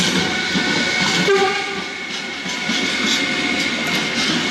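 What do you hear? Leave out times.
Siemens Vectron electric locomotive passing at speed with a freight train of intermodal flat wagons, partly loaded and partly empty.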